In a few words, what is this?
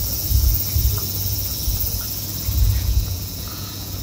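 cicada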